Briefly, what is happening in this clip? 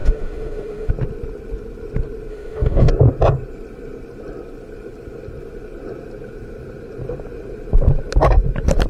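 Muffled underwater noise picked up by a submerged camera.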